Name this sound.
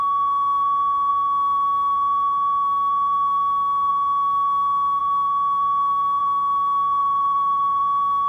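test tone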